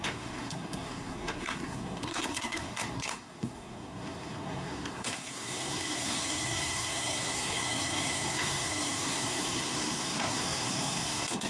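Dual C828 cassette deck being operated: a run of sharp clicks from its transport keys and mechanism, then the tape running with a steady whirring hiss, and two quick clicks near the end.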